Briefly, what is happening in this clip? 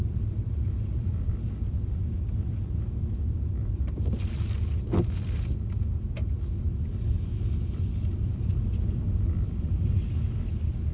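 Steady low rumble inside a moving car, driving on rain-soaked streets, with a few sharp ticks.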